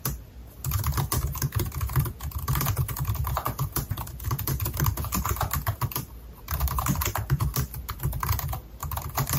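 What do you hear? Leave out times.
Typing on a Samsung Smart Keyboard Trio 500: a fast, continuous run of key clicks with a few brief pauses.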